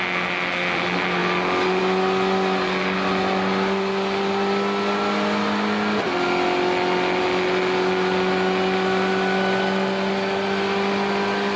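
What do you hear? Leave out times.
Renault Clio Cup race car's four-cylinder engine heard from inside the cockpit, running hard at high revs with its pitch climbing slowly. The pitch steps suddenly several times at the gear changes.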